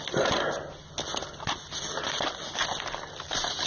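A plastic DVD case and its discs being handled: a string of light clicks and taps with some rustling.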